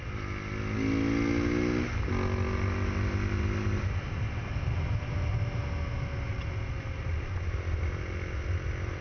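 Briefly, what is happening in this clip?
KTM 690 SMC's single-cylinder engine under way, its note climbing several times as the rider accelerates.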